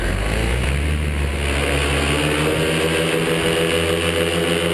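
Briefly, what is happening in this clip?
Top 80 paramotor's small single-cylinder two-stroke engine running.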